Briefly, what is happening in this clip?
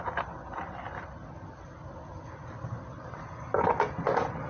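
Handling noises while bay leaves are taken out of their packaging: scattered clicks and light rustles.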